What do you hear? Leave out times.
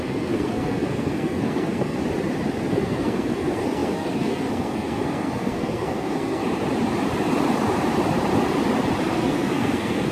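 Ocean surf breaking and washing up a sandy beach in a strong wind.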